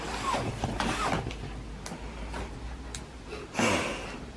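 Cardboard product box being handled and its seal tab picked at: scattered small clicks and scrapes, with a short louder rustle near the end, over a low steady hum.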